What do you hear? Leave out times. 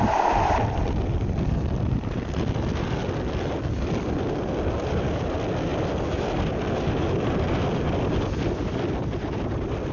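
Wind buffeting the microphone: a steady, gusty low rumble.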